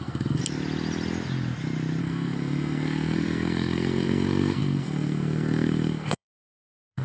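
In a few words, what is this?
motorcycle engine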